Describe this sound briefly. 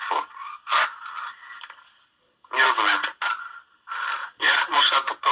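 Recorded speech from a conversation played back through a computer's speakers.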